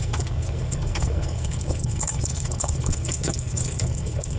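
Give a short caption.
Hands peeling boiled potatoes and squashing them in a steel bowl.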